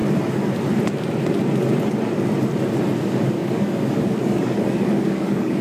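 Steady low rumble of jet airliner cabin noise heard from a window seat, the underwing jet engine running while the plane rolls on the ground.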